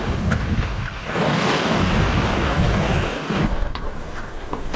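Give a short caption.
Wind buffeting the microphone over the rush of water along a sailboat's hull under way.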